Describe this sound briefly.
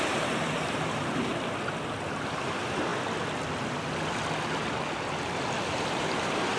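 Small waves washing in over a shallow sandy beach.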